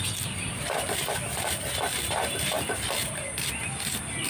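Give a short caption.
Red onions being sliced by hand against a boti, a curved upright cutting blade: runs of quick, crisp cutting clicks with pauses between them.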